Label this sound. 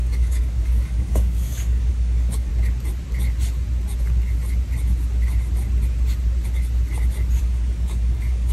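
fountain pen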